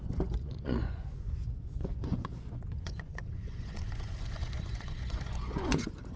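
Wind rumbling on the microphone, with scattered clicks and knocks from a spinning rod and reel being handled in an inflatable boat.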